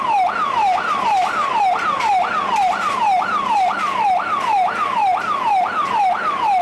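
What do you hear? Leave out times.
Emergency vehicle siren cycling in quick falling sweeps.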